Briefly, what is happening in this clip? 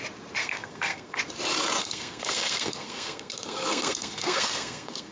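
Scissors blade slitting the packing tape on a cardboard parcel.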